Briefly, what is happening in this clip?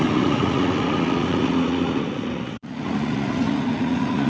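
Backhoe loader's diesel engine running steadily.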